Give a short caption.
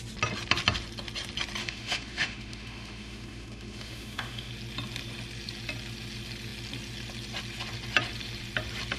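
A run of sharp clicks and taps of kitchen utensils on a plate and pan.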